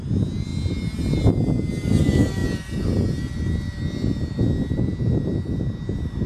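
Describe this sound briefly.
Radio-controlled model airplane's motor and propeller whining in flight.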